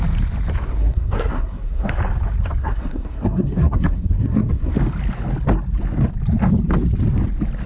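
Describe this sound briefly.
Wind buffeting the microphone of a camera mounted on a stand-up paddleboard, with choppy water slapping and splashing irregularly against the board's nose as it is paddled.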